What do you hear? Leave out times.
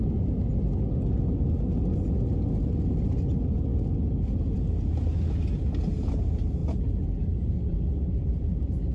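Heavy low rumble of an Airbus airliner touching down and rolling out on the runway, heard from inside the cabin.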